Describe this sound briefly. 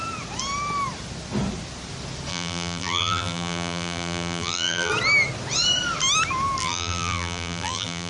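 Young kittens mewing again and again.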